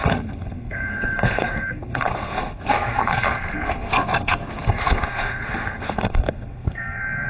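EAS SAME header data tones: a faint warbling two-tone data burst, repeated about every two seconds, with another tone burst starting near the end. Sharp clicks and knocks of handling sound between and over them.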